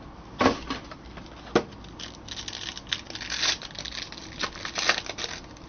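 Foil wrapper of a Panini Court Kings trading-card pack being handled and torn open. Faint, irregular crinkling and tearing crackles start about half a second in and die away shortly before the end.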